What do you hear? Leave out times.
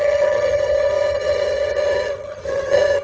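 Steam locomotive of the Walt Disney World Railroad blowing its whistle, a chord of several steady tones, in long, long, short, long blasts.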